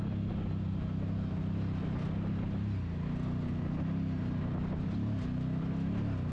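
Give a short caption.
Can-Am Maverick side-by-side's 1000cc Rotax engine running hard and continuously. Its pitch keeps rising and falling as the throttle is worked, over a constant rush of noise.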